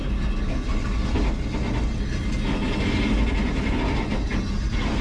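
Tow truck's big-block engine and drivetrain heard from inside the cab while driving: a loud, steady low rumble.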